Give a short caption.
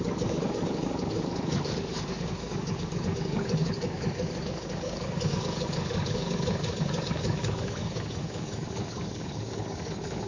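A 2003 Mercury 3.3 hp two-stroke outboard engine running steadily.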